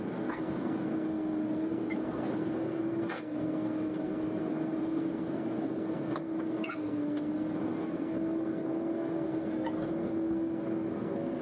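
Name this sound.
backhoe loader engine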